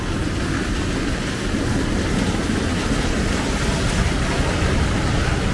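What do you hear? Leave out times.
Heavy rain falling steadily.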